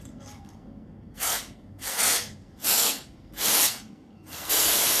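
Aerosol carb cleaner sprayed through a straw nozzle in short hissing bursts. Five bursts begin about a second in, the last one longer than the others.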